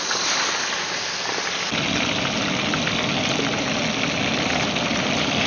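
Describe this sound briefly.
Chicken pieces deep-frying in a large pot of hot oil: a steady sizzling hiss.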